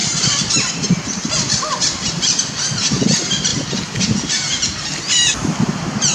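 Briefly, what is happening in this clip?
Birds calling.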